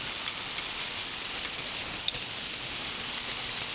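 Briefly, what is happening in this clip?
VEX robot harvester running: its motors drive a plastic tread-link conveyor belt, a steady dense mechanical clatter with a few sharp clicks.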